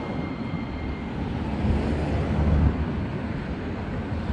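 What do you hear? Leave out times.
Electric tram running on street tracks.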